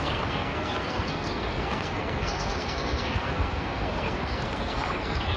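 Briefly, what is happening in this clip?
Mountain outdoor ambience: small birds chirping and twittering over a steady background hiss.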